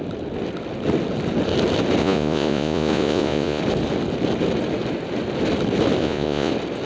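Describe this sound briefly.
Wind rushing over the microphone of a camera on a moving bicycle, mixed with road noise from the bike.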